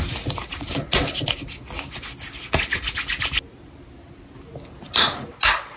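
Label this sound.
hand rubbing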